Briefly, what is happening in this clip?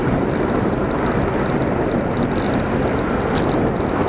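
Wind rushing over the microphone of a camera on a moving bicycle, mixed with tyre and traffic noise.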